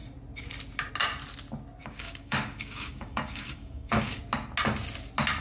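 Small steel bowl pressed and tapped down on roasted vermicelli in a glass baking dish, packing the base layer tight: irregular sharp knocks and clinks, roughly one a second, with rustling between them.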